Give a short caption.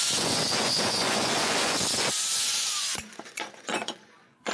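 Angle grinder grinding steel square tubing in several long bursts, its whine falling each time the disc spins down.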